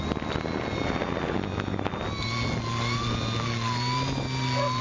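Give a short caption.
Electric motors and propellers of a multirotor hexacopter whining steadily, heard close up, with a slowly wavering high pitch.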